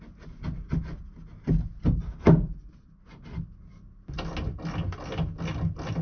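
Wood knocking and rubbing as a wooden cleat is handled and fitted into the boat's bilge framing: several sharp knocks in the first three seconds, then a run of quick scraping strokes past the middle.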